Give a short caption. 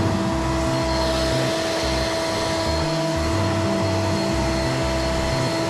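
Battery-powered leaf blower running steadily at full speed, a loud rush of air with a steady whine over it.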